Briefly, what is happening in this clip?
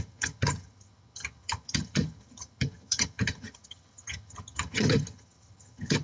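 Homemade pink slime being squeezed and kneaded by hand close to the microphone, making irregular wet clicks and pops.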